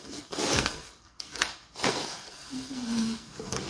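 Plastic bags and newspaper wrapping rustling in a series of short bursts as items are pulled out of a cardboard box.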